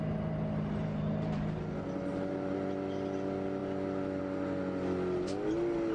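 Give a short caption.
City bus engine and drivetrain running, heard from inside the bus as it drives.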